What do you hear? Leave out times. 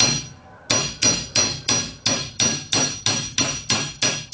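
Hammer striking a chromoly Dana 30 axle shaft clamped in a bench vise, driving a Spicer U-joint bearing cap into the shaft's yoke.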